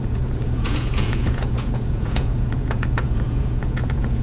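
A pen writing on paper: a quick run of short scratches and taps from the strokes, starting about half a second in, over a steady low hum.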